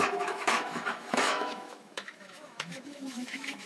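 Light taps, scrapes and clinks of hands working bread dough on a floured wooden board. The sounds are busiest in the first second and a half, then thin out to scattered small taps.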